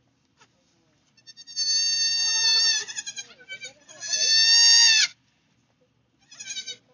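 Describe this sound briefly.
Newborn Nigerian Dwarf goat kid bleating in high, quavering cries.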